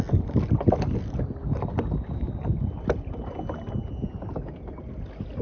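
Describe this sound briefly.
Wind buffeting the microphone over water lapping against a small boat's hull, with irregular knocks and clicks.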